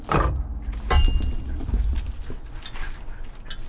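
Metal hammock-stand pole being pulled out of its cardboard box: two knocks and clinks of metal, the second ringing briefly about a second in, then scattered small clicks and taps as it is handled.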